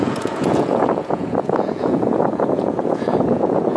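Jet ski engines running nearby, a steady rumble with no pauses.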